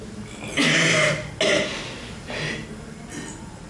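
A young man coughing hard while bent over: two forceful coughs about a second in, then a softer one.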